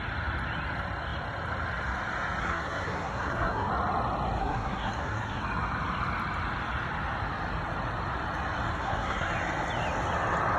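Steady outdoor background noise of distant road traffic, swelling twice: about three and a half seconds in and again near the end.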